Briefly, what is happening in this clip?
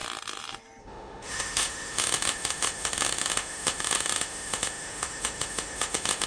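Wire-feed (MIG) welder arc crackling steadily as steel brake-line brackets are welded onto an axle tube. The crackle comes in three runs.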